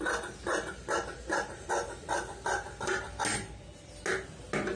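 Large steel tailoring scissors cutting through cloth: a steady run of snips, about two or three a second, then a few sharper, louder clacks of the blades in the last couple of seconds.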